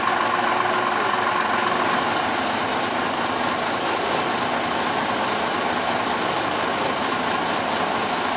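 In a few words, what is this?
crane engine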